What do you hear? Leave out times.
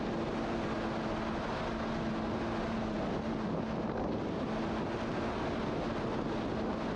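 Yamaha GP1800R SVHO jet ski's supercharged four-cylinder engine running steadily under way, over a loud rush of water and wind.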